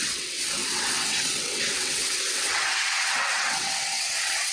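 Compressed-air blow gun hissing in a continuous blast, louder about three seconds in.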